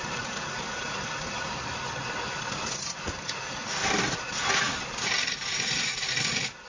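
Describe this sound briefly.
Wood lathe spinning a wooden stair baluster while a hand turning chisel cuts into it, giving a scraping, rasping cutting sound over the lathe's steady hum.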